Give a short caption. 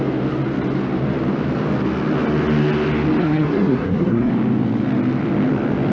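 Several speedway bikes racing flat out, their single-cylinder engines making a steady, dense drone of layered tones with a noisy haze on top.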